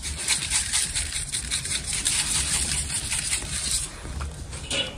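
Dry BBQ rub shaken from a shaker bottle over a turkey breast on a metal sheet pan: a run of quick, gritty rattling taps for about four seconds, then quieter as gloved hands pat the rub into the meat.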